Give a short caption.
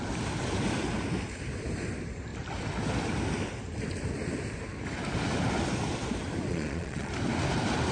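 Small Gulf of Mexico waves washing onto a sandy beach.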